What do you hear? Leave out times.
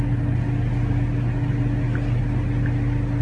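Steady low mechanical hum with a constant tone, unchanging throughout.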